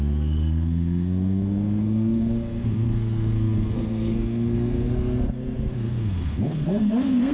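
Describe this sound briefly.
Honda CBR650R inline-four engine riding through traffic, its note climbing under throttle and dropping back at gear changes several times.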